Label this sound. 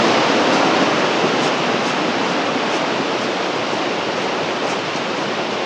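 river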